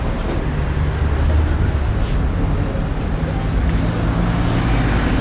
Fumer Crée Une Dépendance Irréversible
wld, world listening day